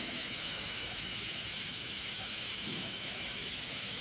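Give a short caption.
CNC plasma cutter torch cutting steel plate: a loud, steady hiss of the arc and its air jet.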